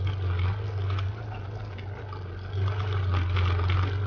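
A vehicle's engine droning steadily while driving a rough dirt road, with tyre and gravel noise and scattered rattling clicks, a little louder about two and a half seconds in.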